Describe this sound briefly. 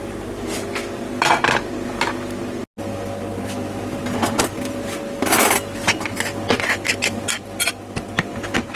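Kitchen utensils clinking, tapping and scraping against a pan and a glass plate as rice and tomato sauce are dished up, a wooden spoon and fork at work. A steady low hum runs underneath.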